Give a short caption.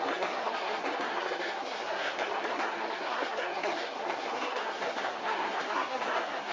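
Metro train running at speed, heard from inside the passenger car: a steady noise of wheels on rails with faint regular clicks.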